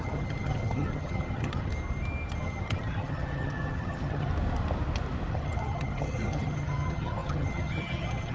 outside staircase, Dom / Hbf Köln - Sunday afternoon ambience
Sunday afternoon ambience, near Köln main station and Dom cathedral, on a big open staircase
(PCM D50, Primo EM172)
Cologne, Germany, 5 January 2014, ~13:00